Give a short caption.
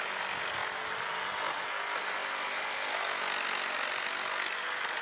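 Flex 24V FX227-1C reciprocating saw running steadily in orbital mode, cutting through a log.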